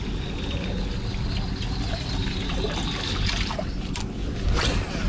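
Water lapping and trickling around a fishing kayak, with a low steady rumble. A few sharp clicks and knocks come in the second half, the loudest near the end.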